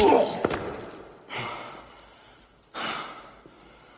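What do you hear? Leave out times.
A boy crying out and gasping in pain while being punished.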